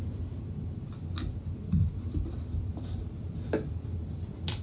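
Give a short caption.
Light clicks and taps of a smartphone and its SIM tray being handled on a carpet.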